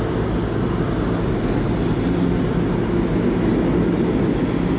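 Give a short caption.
New York City subway train running into an underground station, its rumble in the tunnel slowly growing louder.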